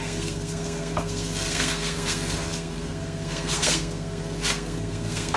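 Cling film being handled and laid over a tray of risen dough buns: a few soft, brief rustles and a couple of small clicks over a faint steady hum.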